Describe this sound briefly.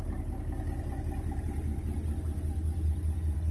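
2019 Camaro SS's 6.2-litre LT1 V8 with aftermarket headers running at a steady speed on a chassis dyno, its exhaust loud and even.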